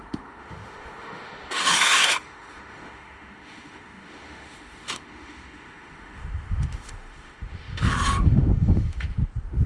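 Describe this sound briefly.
Steel brick trowel working mortar: scraping and spreading it on bricks.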